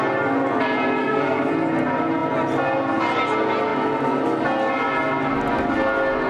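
Several large church bells ringing together in a full peal, their tones overlapping in a dense, steady wash.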